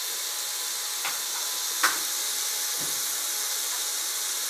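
Onion-tomato masala with powdered spices frying in oil in a pan: a steady sizzling hiss. Two sharp clicks come a little past one and two seconds in, the second one louder.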